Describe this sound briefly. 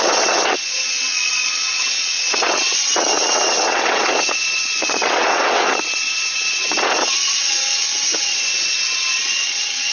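Electric drill spinning a steel wire wheel brush against a rusty steel bayonet scabbard, scrubbing off the rust: a steady motor whine under the scratchy hiss of wire on metal.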